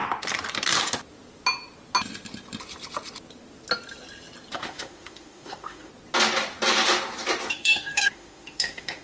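Glass kitchenware clinking, some clinks ringing briefly, then liquid poured from a carton into a glass jar for about a second, followed by a few more ringing glass clinks.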